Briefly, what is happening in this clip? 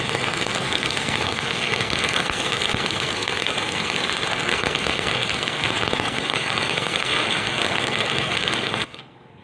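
Stick (shielded metal arc) welding arc burning on a steel plate as a zigzag weave bead is run: a steady hiss with frequent sharp pops.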